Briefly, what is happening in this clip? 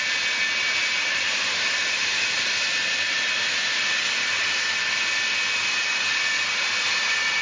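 McDonnell Douglas F-4 Phantom II's twin J79 turbojets running on the ground: a loud steady rush with a high whine.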